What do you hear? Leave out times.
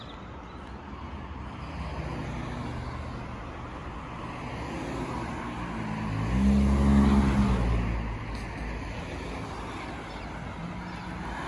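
Road traffic on a busy main road: cars passing one after another, swelling and fading.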